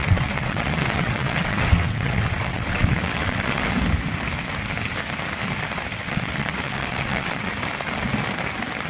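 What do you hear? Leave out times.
Heavy rain falling steadily on brush and a muddy dirt path.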